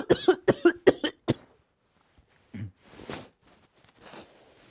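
A man coughing in a fast run of about seven harsh coughs, followed by a short throat sound and two soft breathy noises.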